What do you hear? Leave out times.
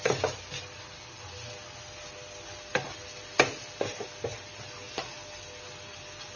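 Chicken pieces frying in a nonstick pan and stirred with a wooden spatula: irregular scrapes and knocks of the spatula against the pan over a steady sizzle.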